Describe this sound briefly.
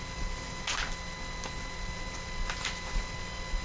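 Magazine pages being leafed through: a few brief paper rustles.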